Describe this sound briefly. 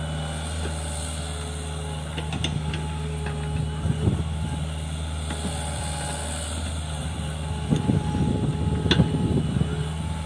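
Hitachi mini excavator's diesel engine running steadily as the machine digs and slews, with a few sharp metallic knocks along the way.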